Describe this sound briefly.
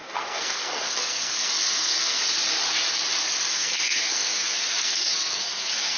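Small foam beads poured from a plastic bag onto slime in a bowl: a couple of light knocks.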